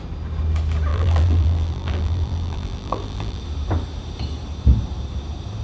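Handling of a small cardboard box and a few light knocks as a metal Rapid Z diamond drum is taken out and set down on the bench, over a low steady hum.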